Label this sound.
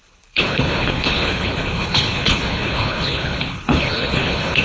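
drill pen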